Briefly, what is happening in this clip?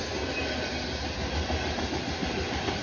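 Freight train of covered hopper cars rolling past at a crossing: a steady, continuous rumble and rattle of steel wheels on the rails.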